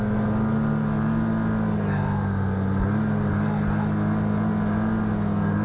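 Arctic Cat F1100 four-stroke snowmobile engine running at a steady throttle while the sled carves through powder, its pitch dipping slightly and recovering a few times.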